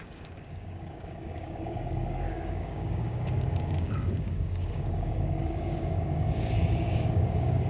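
Car engine and road noise heard from inside the cabin as the car pulls away from a standstill and accelerates, growing louder over the first three seconds, then running steadily.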